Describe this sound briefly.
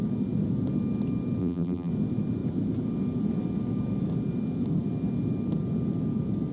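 Cabin noise of an Embraer 195 jet on final approach and landing: a steady rumble of its GE CF34 turbofans and the airflow.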